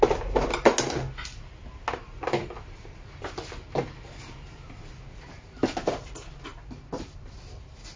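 Hard plastic knocks and clicks as a rotary hammer drill is handled and set down in its plastic carrying case. A cluster of sharp knocks in the first second and a half, then single scattered clicks.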